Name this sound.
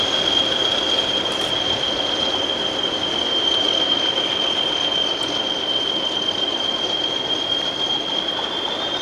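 train wheels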